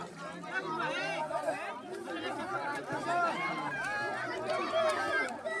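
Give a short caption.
Several people talking and calling out over one another, a steady babble of voices.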